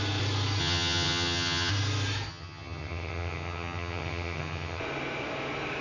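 Table saw cutting through a sheet of plywood, the blade finishing the cut about two seconds in. The saw then keeps running with no load, a steadier, quieter hum.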